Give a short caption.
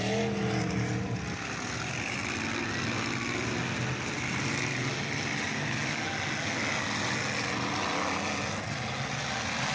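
Demolition derby car engines revving and running hard as the cars drive through the mud, their pitch rising and falling again and again.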